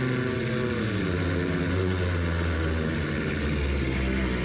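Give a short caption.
High-pressure drain jetter running under load, its engine and pump note steady over the hiss of the water jet blasting a fat-choked gully line.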